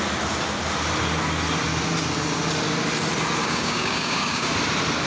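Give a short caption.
Street traffic noise, with motor vehicle engines running and passing, the hum swelling now and then.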